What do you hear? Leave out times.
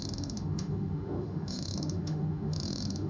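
Crown of a manual-wind watch with an Allwyn A6300 movement being turned by hand to wind a stopped watch.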